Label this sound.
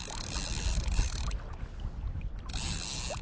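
fishing reel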